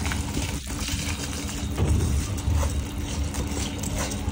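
Water boiling in a kadhai, a faint steady bubbling hiss, with washed rice being tipped into it and a few soft splashes.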